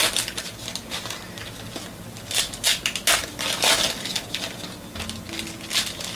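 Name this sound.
foil wrapper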